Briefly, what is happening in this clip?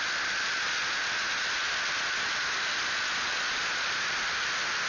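Align T-Rex 600 radio-controlled helicopter in flight, heard from a camera on its landing skid: a loud, steady rushing noise with a steady high whine running through it.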